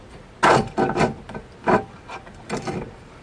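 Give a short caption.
Hex key clicking and scraping against the metal spindle mount and its screws while the mount's bottom screws are worked by feel. The result is a run of irregular sharp clicks and taps, some with a brief metallic ring.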